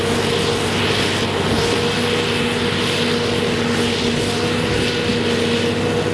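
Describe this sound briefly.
Claas Jaguar 850 forage harvester chopping silage maize, with the truck that takes the chop running alongside.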